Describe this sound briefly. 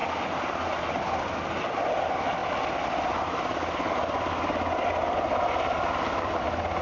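Sikorsky S-92 helicopters running at close range: a steady turbine whine over the noise of the rotors.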